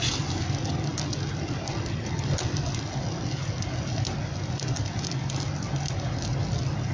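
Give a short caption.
Small open fire crackling, with scattered sharp pops over a steady low rumble.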